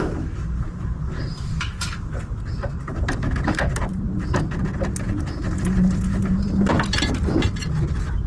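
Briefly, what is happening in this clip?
Scattered sharp metallic clicks and knocks of a hand tool working the clamp loose on a car's lower radiator hose, over a low steady hum.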